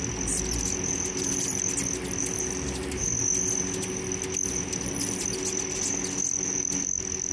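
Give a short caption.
Hummingbirds whirring around feeders.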